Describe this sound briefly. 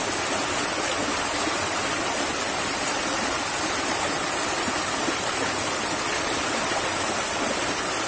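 Steady rushing of a fast, swollen small river spilling over rocks in a short cascade.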